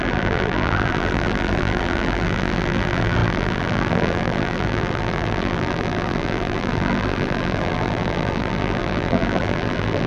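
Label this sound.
forklift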